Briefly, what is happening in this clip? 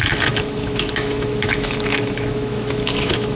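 Small clear plastic bag crinkling, with light irregular clicks as metal pen-turning bushings are put into it and handled. A steady low hum runs underneath.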